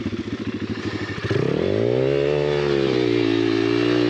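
Apollo RFZ pit bike's swapped-in 150cc single-cylinder engine lugging at low revs, then revving up sharply about one and a half seconds in and holding high revs under load on a steep rocky climb.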